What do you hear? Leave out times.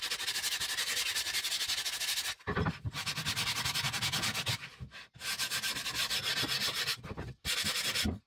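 Sandpaper on a homemade wooden hand sanding block, fitted with a hook-and-loop pad salvaged from an orbital sander, rubbed back and forth on wood in quick, even strokes. The strokes come in several bursts. Between the first two bursts there is a run of scattered knocks as wooden boards are handled.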